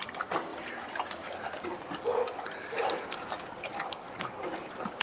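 A tiger cub eating from a bowl: irregular small clicks and smacks.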